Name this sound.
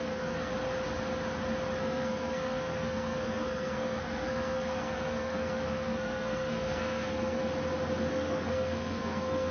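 dust collector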